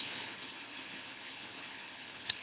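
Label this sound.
paper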